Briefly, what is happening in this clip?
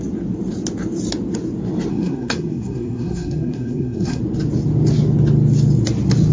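Hands handling a paper envelope, photocards and their plastic sleeves.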